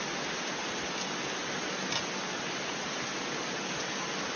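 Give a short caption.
Steady hiss of rain. A few light clicks and knocks from a side mirror being fitted to a scooter handlebar.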